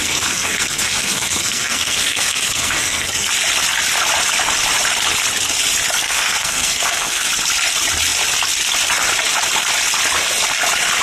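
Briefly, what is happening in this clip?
Tap water gushing steadily onto a gutted tilapia and a tiled floor, splashing as hands rub the fish clean under the stream.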